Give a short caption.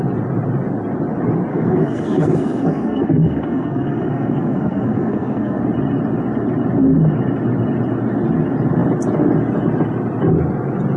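Low, steady cabin hum of a Mercedes-Benz E-Class creeping backwards as its automatic park assist steers it into a parking space, with a few short soft knocks.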